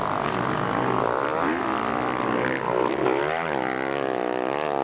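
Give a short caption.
Motocross dirt bikes riding hard past on a dirt track, their engines revving up and down through the gears.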